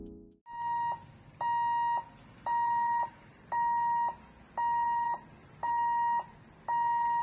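Warning buzzer of an electric level-crossing boom barrier sounding while the booms move: seven steady, high-pitched beeps at about one a second.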